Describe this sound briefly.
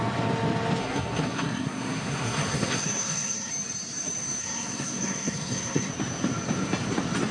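Passenger train rolling past on the rails.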